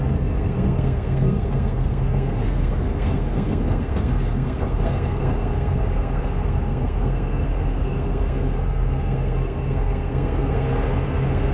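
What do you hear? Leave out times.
Diesel locomotive engines running steadily as a coal train rolls along the line.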